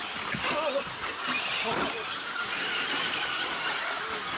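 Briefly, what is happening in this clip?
Electric motors of Traxxas Slash RC short-course trucks whining as they race on dirt, the pitch rising and falling with the throttle.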